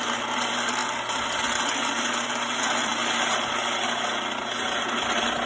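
Electric grain mill with metal grinding discs running with a steady hum while its adjusting screw is turned to close the gap between the discs.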